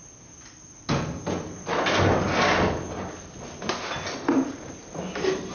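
Clanks, knocks and clicks of five-point racing harness hardware and a race seat, with rustling, as someone unbuckles and climbs out; the loudest stretch is a rustling swell after about a second. A faint steady high-pitched whine runs underneath.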